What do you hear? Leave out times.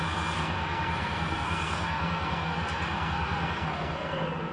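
Harrison metalworking lathe running at speed, a steady drone of motor and gearing.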